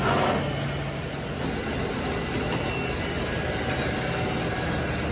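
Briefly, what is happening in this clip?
PVC pipe extrusion machinery running with a steady low hum.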